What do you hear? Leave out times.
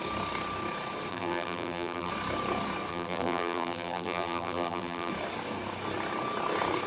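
MD 902 Explorer air ambulance helicopter on the ground with its turbine engines spooling up.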